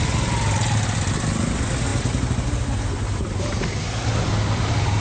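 Motorcycle engine running steadily at low speed, heard close up from on the bike, with a constant low hum.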